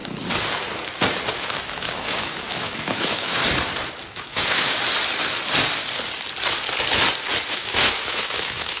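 Plastic packaging crinkling and rustling as items are handled and unpacked by hand, louder from about halfway through.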